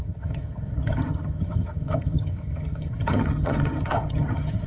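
Plastic retractable hose reel housing being hung back on its wall bracket: handling noise and three sharp knocks and clicks from about three seconds in as it seats in place.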